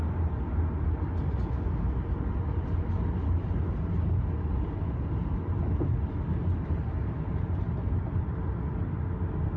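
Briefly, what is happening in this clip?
Steady low rumble of engine and road noise heard from inside a taxi cab as it drives.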